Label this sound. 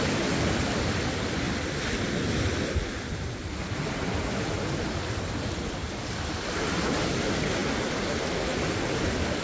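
ocean waves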